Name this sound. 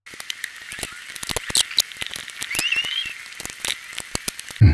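handling noise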